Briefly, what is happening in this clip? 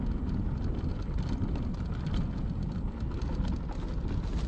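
Mountain bike rolling fast down a dry dirt trail: steady wind rush on the microphone over the tyres' rumble.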